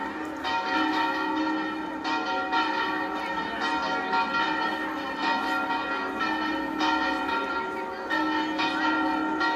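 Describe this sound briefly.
Bells ringing continuously.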